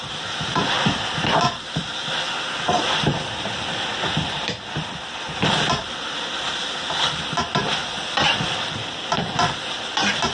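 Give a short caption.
Vegetables sizzling in a stainless steel pan while a spatula stirs them, with irregular scrapes and knocks of the spatula against the pan.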